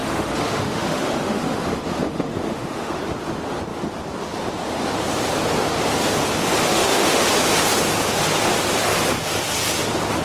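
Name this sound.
wind and waves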